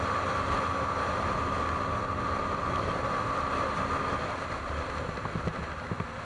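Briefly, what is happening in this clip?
CFMoto 150NK motorcycle engine running at steady revs under wind rush while riding, a constant droning whine.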